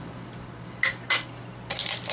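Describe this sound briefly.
A few sharp clicks as a blind-box figure canister's lid is twisted and worked loose.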